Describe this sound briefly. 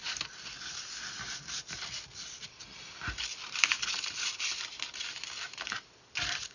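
Soft paper rustling and crinkling as a folded paper map is handled and pressed flat.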